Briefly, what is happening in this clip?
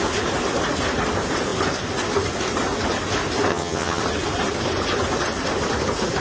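Hailstones pelting down with rain, a dense steady hiss of stones striking the ground and surfaces.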